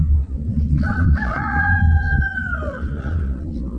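A rooster crowing once: a single call of about two seconds, held on one pitch and dropping away at the end.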